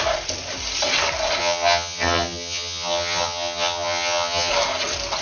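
Semolina, cashews, raisins and almonds sizzling in hot ghee in a nonstick kadhai, with a spatula stirring and scraping through the mixture in repeated strokes as the semolina is roasted to a light brown.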